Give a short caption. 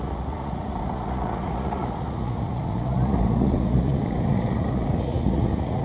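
Strong wind buffeting the microphone in gusts.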